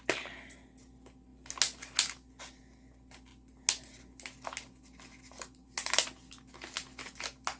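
Diamond painting kit packaging being handled: plastic crinkling and rustling with irregular sharp clicks and taps, the loudest ones near the start and about two seconds in.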